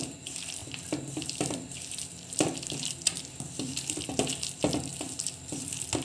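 Hand squeezing and mixing a moist dough of mashed banana, crumbled bread and flour in a stainless steel bowl: wet squelching with irregular taps and scrapes against the steel. It cuts off abruptly near the end.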